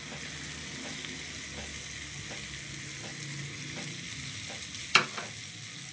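Spiced oil and masala sizzling steadily in a saucepan as boiled mashed potatoes are dropped into it, with one sharp knock near the end.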